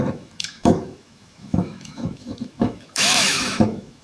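PROTECO 3.6V cordless screwdriver being picked up and handled on a wooden table: several knocks and clicks, the loudest about half a second in, and a short burst of noise lasting well under a second past the middle.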